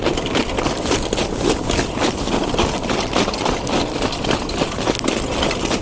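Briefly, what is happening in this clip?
A harness horse's cart rattling and knocking steadily in a quick, irregular clatter as it is driven along the track, with wind rumbling on the microphone.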